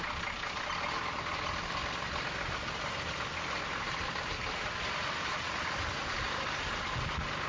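Car engine and road noise heard from inside a moving car, with a short bump near the end.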